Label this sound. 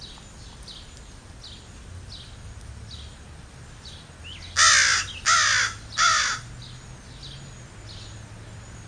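crow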